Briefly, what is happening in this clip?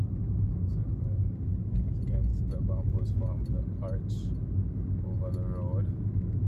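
Steady low rumble of a car driving along a paved road, engine and tyre noise.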